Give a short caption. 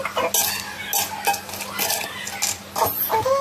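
A metal fork clinking and scraping against the air fryer basket of an Instant Pot Duo Crisp as chicken pieces are moved about in it: a dozen or so irregular sharp clinks with a few short squeaks in between.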